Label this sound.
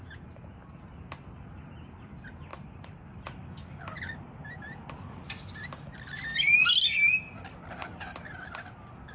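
lorikeet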